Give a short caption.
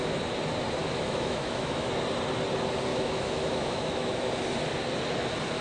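Indoor skydiving vertical wind tunnel running: a steady, even rush of air with a constant fan hum beneath it.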